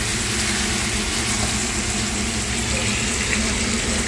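Chicken pieces frying in oil in a wok, a steady sizzle.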